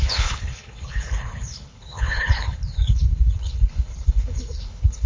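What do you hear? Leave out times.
Small birds chirping.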